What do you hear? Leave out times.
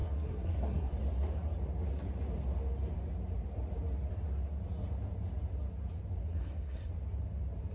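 Inside the carriage of an MTR CNR Changchun electric multiple unit running through the tunnel: a loud, steady low rumble of wheels on rail and traction equipment.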